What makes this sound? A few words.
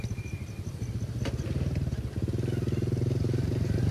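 motorcycle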